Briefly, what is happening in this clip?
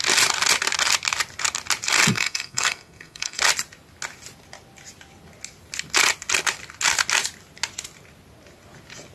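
GAN speedcube being turned by hand.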